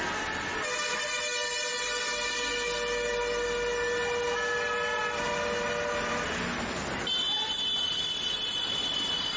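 Road traffic with vehicle horns held long: one horn blows steadily for about six seconds, then a second, higher-pitched horn takes over for the last few seconds, over the steady noise of passing buses and motorbikes.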